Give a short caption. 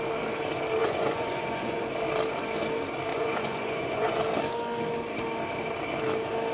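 Hand-held immersion blender running steadily in a stainless-steel pot, a constant motor whine with occasional light knocks of the blender against the pot.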